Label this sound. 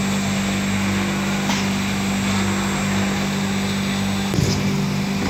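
machinery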